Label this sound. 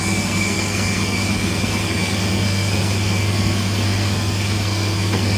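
machine hum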